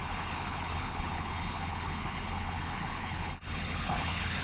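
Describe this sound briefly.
Heavy diesel engine idling steadily.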